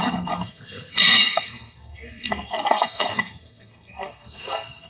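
Stainless steel cooking pot being handled: one sharp metallic clank about a second in, the loudest sound, followed by a few lighter knocks and clinks.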